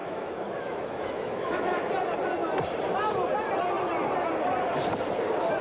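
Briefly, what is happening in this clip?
Boxing arena crowd: a steady din of many voices talking and calling out at once.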